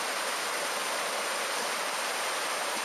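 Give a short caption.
A rocky creek rushing steadily over stones and small rapids.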